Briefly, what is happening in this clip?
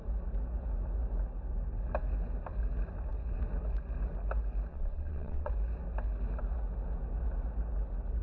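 Wind rumbling steadily on the microphone of a GoPro carried on a moving bicycle. A few faint clicks come through at odd moments.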